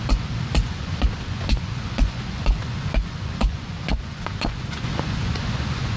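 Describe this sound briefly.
Wood being chopped by hand with a blade.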